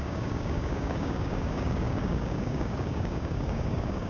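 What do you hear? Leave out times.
Onboard sound of a motorcycle at track speed: heavy wind rush across the microphone over the engine, whose pitch rises and falls as the bike accelerates and slows through the corners.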